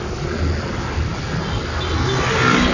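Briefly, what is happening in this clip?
Vehicle engine and traffic noise during a slow road ride.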